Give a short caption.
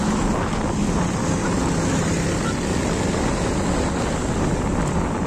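Motorcycle engine running steadily while riding in traffic, with heavy wind noise on the microphone over it.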